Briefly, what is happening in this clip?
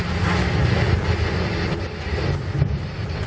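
Steady low rumble of a ship's engine, under storm wind and heavy sea.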